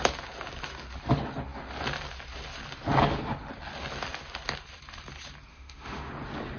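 Hands squeezing and crumbling handfuls of powdery gym chalk, giving soft crunching and crackling, with sharper crunches about half a second, a second and a half, and two and a half seconds in.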